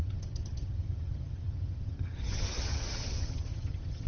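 A few quick mouse clicks, then a long breath out near the microphone, over a steady low electrical hum.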